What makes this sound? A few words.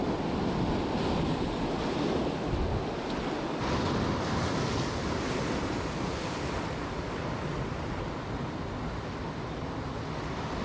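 ocean waves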